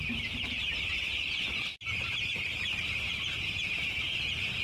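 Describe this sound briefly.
A large flock of ten-day-old broiler chicks peeping all at once, a dense, continuous chorus of high cheeps.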